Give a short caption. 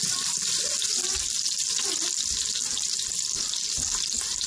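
Meatballs sizzling as they brown in an Instant Pot's stainless inner pot on the sauté setting: a steady crackling hiss throughout.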